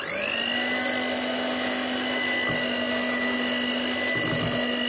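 Electric hand mixer switched on, its motor quickly spinning up to a steady, high whine as the beaters mix cake batter.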